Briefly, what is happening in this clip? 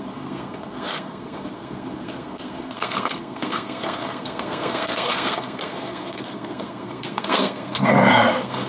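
Eating a salt-grilled flounder with chopsticks: scattered sharp clicks of chopsticks on fish and plate, with soft picking and chewing noises.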